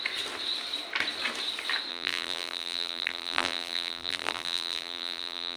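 A hand mixing and kneading chopped chayote-shoot and onion momo filling in a plastic bowl, giving short irregular rustles. A steady high insect chirring, like crickets, runs behind it.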